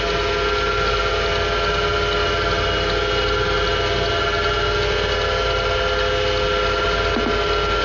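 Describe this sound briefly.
Apple Widget 10 MB hard disk drive running with a steady whine.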